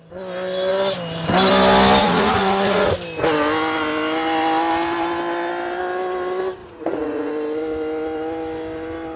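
Lancia Stratos rally car's Ferrari Dino V6 running hard as it comes up and passes, loudest about one and a half seconds in with a rush of noise over the engine note. The note then drops and holds as the car pulls away, with a short break in it about six and a half seconds in, and fades toward the end.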